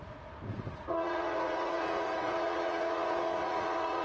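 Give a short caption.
Air horn of the lead Norfolk Southern AC44C6M locomotive sounding the grade-crossing signal.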